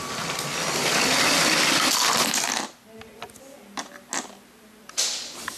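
Motorized Lego train running along plastic Lego track toward the camera, its motor whir and wheel rattle growing steadily louder for about three seconds, then cutting off suddenly as it stops. A few light clicks follow.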